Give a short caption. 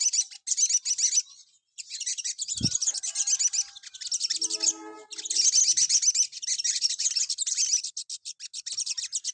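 Olive-backed sunbirds singing: rapid, high twittering chirps in bursts with short gaps.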